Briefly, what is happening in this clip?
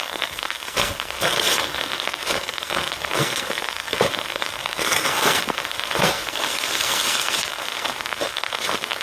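Steady rain falling, with scattered clicks, knocks and rustles as a folding camp chair is set up and a backpack is handled.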